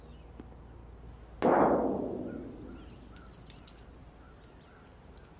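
A single loud impact about one and a half seconds in, ringing out and fading over about a second.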